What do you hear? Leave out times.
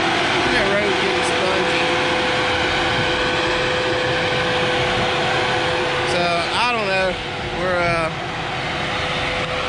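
John Deere grapple skidder's diesel engine running under load as the machine back-drags the road with its blade.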